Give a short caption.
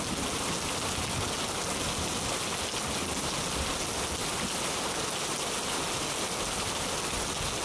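Recorded rain-and-thunder ambience: steady rain throughout.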